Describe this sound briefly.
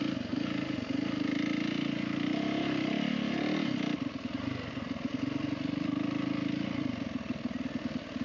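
A Yamaha WR450F single-cylinder four-stroke dirt bike heard from the rider's seat while being ridden along a trail. The engine revs rise and fall with the throttle and gear changes throughout.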